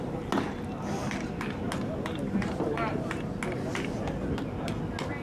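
A single loud, sharp smack about three-quarters of half a second in as the pitched baseball reaches home plate, with background voices and scattered smaller clicks around it.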